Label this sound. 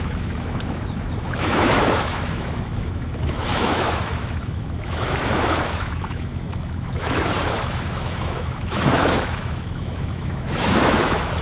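lapping water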